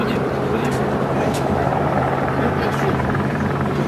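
Beriev Be-200 amphibious jet in flight, its twin turbofan engines making a steady, continuous jet noise with a low hum. There is a brief knock just after the start.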